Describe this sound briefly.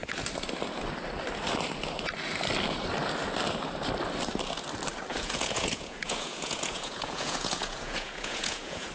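Footsteps through wet leaf litter and underbrush, with leaves and twigs rustling and snapping against clothing close to the microphone in an irregular run of crackles.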